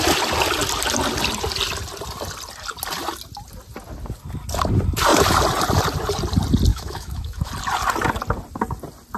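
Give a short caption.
Water poured from a plastic bucket splashing and sloshing into a partly filled livestock stock tank, in three spells of pouring with short pauses between, topping off the cattle's drinking trough.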